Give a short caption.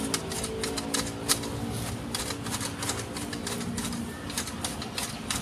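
Manual hedge shears snipping through the twigs and leaves of a Fukien tea shrub.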